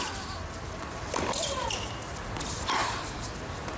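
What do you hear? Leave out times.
Tennis rally.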